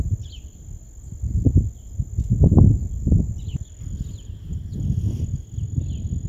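Wind gusting on the microphone in low rumbling buffets, loudest about two and a half seconds in. Under it run a steady thin high-pitched whine and a few faint, short high chirps.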